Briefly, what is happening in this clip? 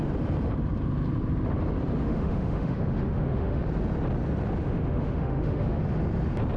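Motorcycle running steadily on the move, its engine heard under heavy wind rushing over the microphone.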